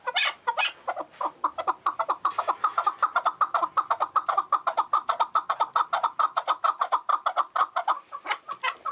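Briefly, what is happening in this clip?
Chukar partridge calling: a few loud chuck notes.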